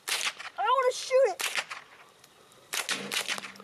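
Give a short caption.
AR-15 converted to .22 LR with a CMMG Bravo conversion kit, fired semi-automatically.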